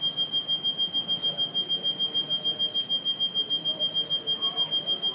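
Nocturnal cicada singing: one steady, high-pitched tone that pulses evenly about six times a second.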